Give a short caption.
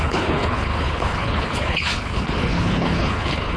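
Tennis balls struck by rackets and bouncing on a hard court.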